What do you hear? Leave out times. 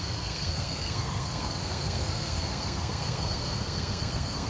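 Insects trilling in a steady high-pitched chorus.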